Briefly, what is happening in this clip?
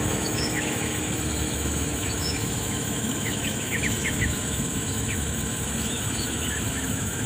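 Steady high-pitched insect drone with many short chirps scattered through it, over a faint low rumble.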